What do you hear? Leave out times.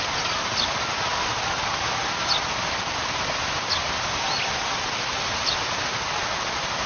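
Outdoor field ambience.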